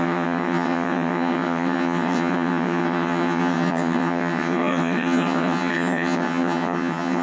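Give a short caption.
Outdoor football kickabout: a few sharp thuds of the ball being kicked over a steady rushing background noise.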